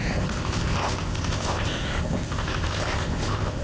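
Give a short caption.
Wire shopping cart rolling over a store's concrete floor, its basket rattling and wheels clicking irregularly, over a steady low hum.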